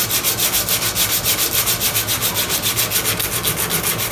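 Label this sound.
hand file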